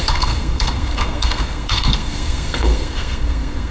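Computer keyboard typing: about eight separate, unhurried keystrokes, irregularly spaced, entering a web address.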